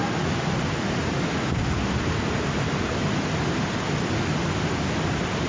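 Waterfall in a cave river, rushing steadily as one even, unbroken noise.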